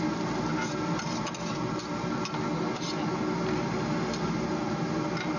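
A metal spatula scraping and knocking against a wok with irregular sharp clinks while pork fried rice is stir-fried, over a steady sizzle.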